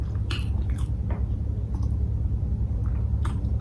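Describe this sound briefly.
Close-miked chewing of seafood boil: wet mouth sounds with scattered sharp smacks and clicks, over a steady low hum.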